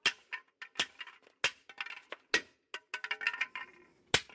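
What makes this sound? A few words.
hammer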